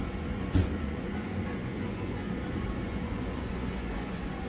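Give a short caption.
Steady low mechanical rumble and hum of room machinery.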